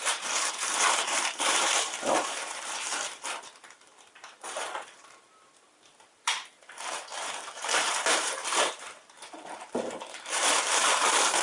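Clear plastic packaging bags crinkling and rustling in bursts as bagged items are handled and unwrapped. There is a quiet pause around the middle, a single sharp click about six seconds in, and the loudest crinkling comes near the end.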